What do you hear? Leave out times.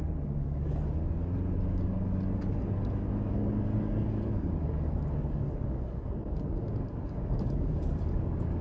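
Toyota Hilux pickup heard from inside the cab while driving fast on a dirt road: a steady engine hum with tyre and road noise.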